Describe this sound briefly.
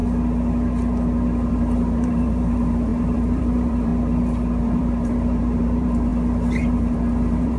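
Cloud slime being pressed and kneaded by hand, giving faint scattered soft clicks and crackles. A steady mechanical hum runs under it and is the loudest sound.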